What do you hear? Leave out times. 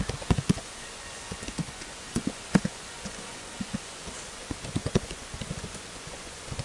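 Computer keyboard typing: faint, irregular key clicks coming in short runs with brief pauses between them.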